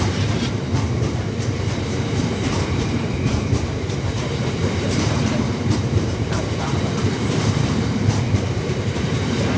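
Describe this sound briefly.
Long freight train of covered hopper wagons running through at speed behind a Class 66, wheels clattering over the rail joints in a steady roar.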